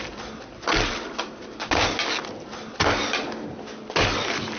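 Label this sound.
hatchet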